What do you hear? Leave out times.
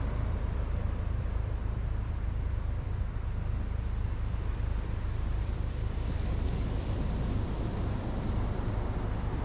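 Sea surf breaking and washing up on a sandy beach, a continuous rushing noise, with a low wind rumble on the microphone.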